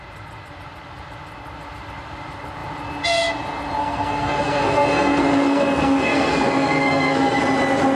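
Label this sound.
diesel locomotive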